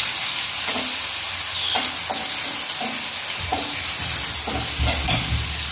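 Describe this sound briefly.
Beaten egg mixture poured onto a hot, oiled dosa tawa.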